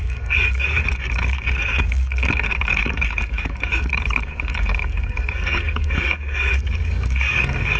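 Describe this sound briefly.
ATV engine running steadily under load as the quad rides over rough ground, with a deep rumble and scattered knocks and rattles from the bumps.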